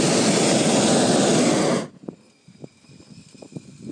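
Hot air balloon's propane burner firing, a loud steady rush that cuts off suddenly about two seconds in, followed by a few faint knocks.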